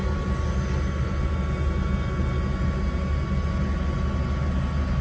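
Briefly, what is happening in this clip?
Steady machinery drone of a deicing truck, heard from inside its enclosed operator's cab while it sprays fluid.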